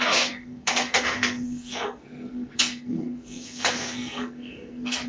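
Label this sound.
breathing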